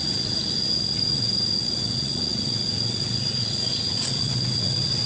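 Steady high-pitched drone of insects in a forest chorus, over a faint steady low hum, with a single click about four seconds in.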